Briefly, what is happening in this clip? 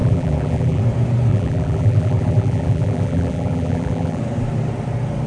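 A machine running with a steady low hum.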